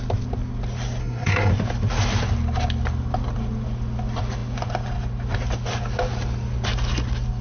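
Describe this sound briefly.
Plastic snap-fit clips of a laptop's bottom cover clicking and snapping as the case is pried apart at the seam: scattered sharp clicks with small scrapes between them, over a steady low hum.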